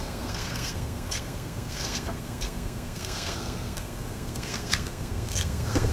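Pages of a paperback manga volume being flipped by hand: a run of short, soft paper swishes and rustles at an uneven pace. Near the end come a few soft knocks as the book is handled.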